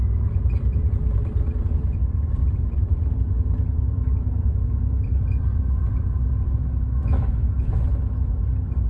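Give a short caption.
Stagecoach double-decker bus running along the road, heard from the top deck.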